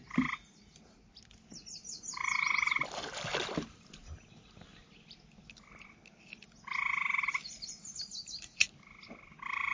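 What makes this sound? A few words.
frog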